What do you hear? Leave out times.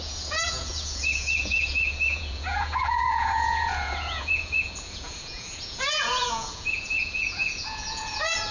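A peacock giving loud calls again and again, mixed with roosters crowing and wild songbirds chirping and trilling, over a steady high-pitched drone.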